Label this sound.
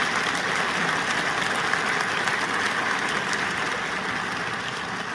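audience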